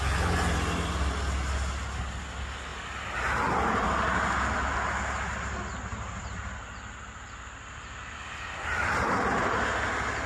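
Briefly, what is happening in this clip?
Buses and a truck passing close by on a road: diesel engine rumble and tyre rush swelling up and fading away several times as each vehicle goes past.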